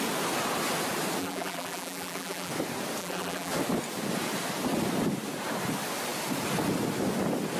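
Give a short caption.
Cyclone-force wind and heavy rain, loud and continuous, buffeting the microphone.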